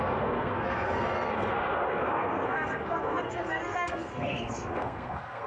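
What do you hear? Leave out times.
Avro Vulcan XH558's four Rolls-Royce Olympus jet engines on a low pass: a high whine.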